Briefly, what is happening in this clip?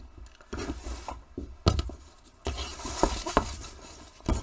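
Small hand ink roller rolled and rubbed over fabric on a textured printing plate, with irregular scuffs, rustles and light knocks as the fabric is handled.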